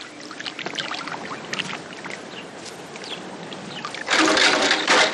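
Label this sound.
swimming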